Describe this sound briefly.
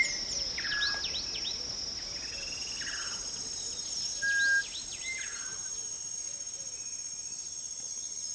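Tropical forest ambience.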